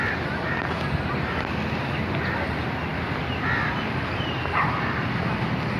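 Open-air park ambience: a steady background hum with a few short bird calls here and there. Two sharp clicks come about a second in and just under two seconds in.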